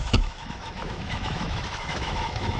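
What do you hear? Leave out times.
Small electric RC crawler truck whining steadily as it tows a boat trailer over dirt and grass, over a fluctuating low rumble of wind on the microphone.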